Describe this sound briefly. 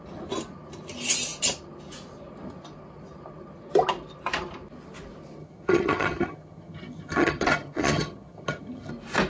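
Glass canning jars clinking and knocking against one another and the aluminum pressure canner as they are set in, in scattered bursts.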